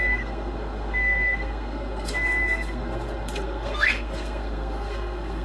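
A steady high beep repeats about once a second, three times, then stops. About four seconds in, a cockatiel gives one short rising chirp, the loudest sound here.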